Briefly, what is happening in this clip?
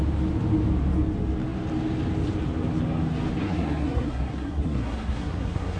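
Ferry's engine running with a steady low drone as the boat pulls in to the landing.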